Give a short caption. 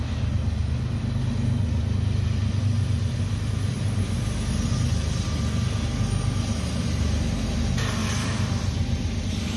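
Union Pacific freight train's diesel locomotives rumbling steadily and slowly building.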